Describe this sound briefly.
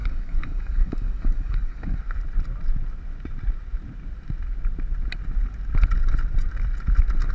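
Wind rumbling over a helmet-mounted camera as a mountain bike rides down a gravel trail, with the bike rattling and clicking over the rough ground.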